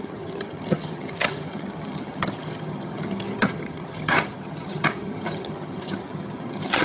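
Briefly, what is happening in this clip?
Skateboard clattering on asphalt: sharp knocks of the deck and wheels hitting the ground as the board is flipped and stepped on, in scattered bunches.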